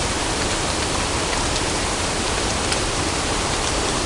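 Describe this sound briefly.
Steady even hiss with a few faint ticks.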